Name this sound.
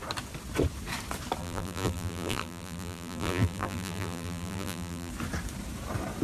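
slime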